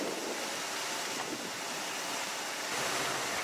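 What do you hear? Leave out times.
Steady rushing noise of a large building fire being fought with a water jet, with a fire engine's engine running beneath it. The sound changes abruptly several times.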